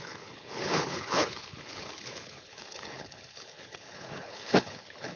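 Dry corn husks, leaves and stalks rustling as ears of corn are picked by hand and put into a sack. The rustling swells about a half to one seconds in, and there is a single sharp knock about four seconds in.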